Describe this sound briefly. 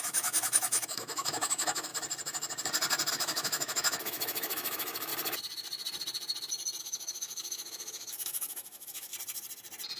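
Hand filing and sanding on toy car parts, cut together as several short stretches of rubbing.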